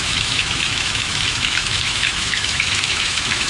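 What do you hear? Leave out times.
Heavy rain falling: a steady, dense hiss full of fine individual drop hits.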